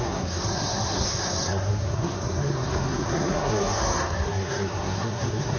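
Several demolition derby cars' engines running and revving at once, their pitches rising and falling as the cars maneuver in the pit.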